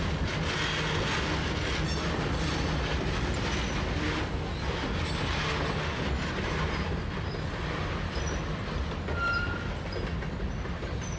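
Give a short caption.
CSX freight train of covered hopper cars rolling past: a steady low rumble of wheels on rail.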